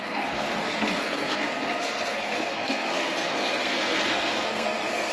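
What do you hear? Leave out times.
Water running steadily into the kitchen sink and down the drain, with a steady mechanical hum underneath.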